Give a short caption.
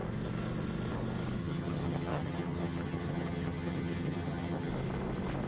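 Honda Shadow VT750 V-twin motorcycle engine running steadily at cruising speed on a gravel road.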